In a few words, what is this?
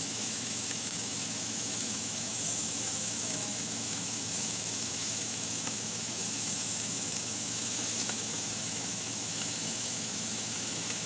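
sizzling food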